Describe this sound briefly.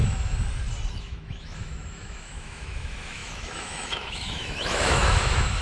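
Brushless electric motor of a radio-controlled touring car whining, its pitch repeatedly rising and falling as the car accelerates and slows.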